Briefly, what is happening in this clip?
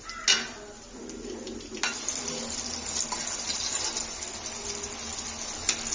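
Breadcrumb-coated chicken rolls deep-frying in hot oil.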